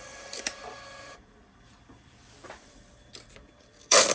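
Small receipt printer of a TYMC MTG-9900A timegrapher printing a test-results slip: a steady machine whir lasting about a second and a half. Near the end comes a short, loud rasp as the paper slip is torn off the printer.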